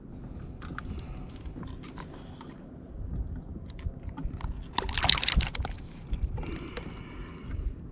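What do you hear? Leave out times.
Handling noises on a fishing kayak: scattered knocks and clicks on the hull and gear.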